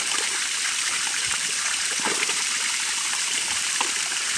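Water from a hose jet splashing steadily onto wet ground and wild boars.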